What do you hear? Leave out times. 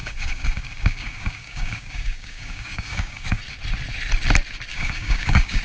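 Mountain bike ridden downhill over snowy, bumpy ground, heard from a chest-mounted camera.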